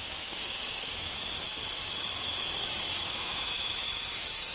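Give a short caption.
Micro electric RC helicopter flying, its small motors and rotors giving a steady high-pitched whine that wavers slightly in pitch.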